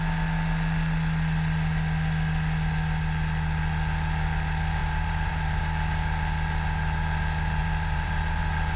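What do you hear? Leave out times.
Powered parachute's engine and propeller running steadily in flight, heard close up from the airframe behind the pilot.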